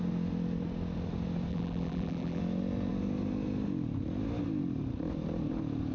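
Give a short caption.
Quad (ATV) engine heard on board, riding at low speed.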